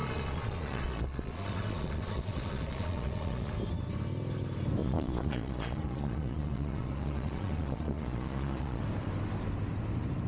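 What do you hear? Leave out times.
Energica EsseEsse9 electric motorcycle under way.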